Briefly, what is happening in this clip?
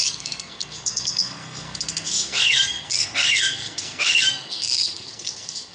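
A flock of Fischer's lovebirds calling nonstop: a stream of sharp, high-pitched chirps that each drop quickly in pitch, broken by short spells of rapid twittering.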